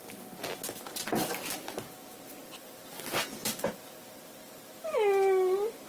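Miniature dachshund puppy giving one short whine about five seconds in, its pitch dropping and then holding. Before it come a few soft taps and one sharper knock, the loudest sound, a little under one and a half seconds in.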